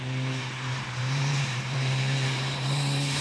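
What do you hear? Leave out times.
VW Golf rally car's engine revving hard on a gravel stage, its pitch climbing and dropping back with each gear change, heard in a few separate passes.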